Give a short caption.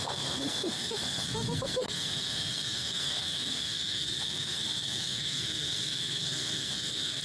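Insects droning steadily at a high pitch.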